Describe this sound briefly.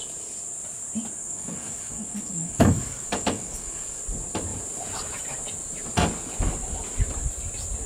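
Steady, unbroken high-pitched chorus of insects such as crickets.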